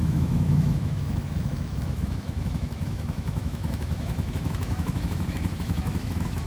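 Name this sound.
vehicle engine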